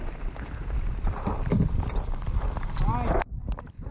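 Steady rumble of wind buffeting an action camera's microphone in heavy rain, with many sharp ticks of raindrops hitting the camera housing. The level drops suddenly a little after three seconds in.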